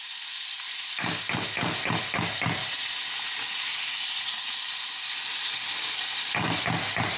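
Butter sizzling steadily as it melts in a hot stainless saucepan. Twice comes a quick run of spoon strokes as the butter is worked in the pan, about four a second.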